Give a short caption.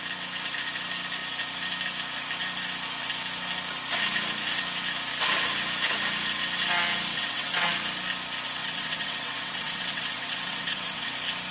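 A 7 hp petrol engine running a forage chopper-grinder as corn stalks are fed in. Its pitch sags several times under the load and recovers, because the stalks are fed in too fast, and the engine comes close to stalling.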